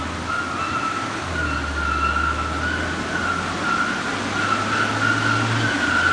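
BMW 328xi's 3.0-litre straight-six running on a chassis dyno as the car builds speed on the rollers, the engine note stepping up and down in pitch a few times. A high wavering whine climbs slowly in pitch over it, and the sound grows louder.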